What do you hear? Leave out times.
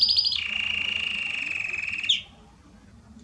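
Belgian canary singing.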